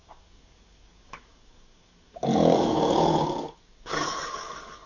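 A man imitating snoring: one loud, rough snore starting about two and a half seconds in and lasting just over a second, followed by a softer, breathy out-breath.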